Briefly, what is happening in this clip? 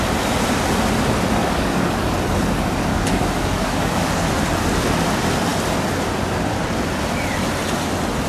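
Steady low drone of a large bulk carrier passing close by, over a rushing wash of water and wind noise.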